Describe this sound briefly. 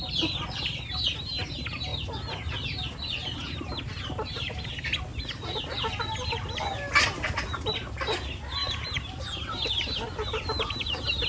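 A flock of chickens clucking continuously, with many short, high calls overlapping throughout.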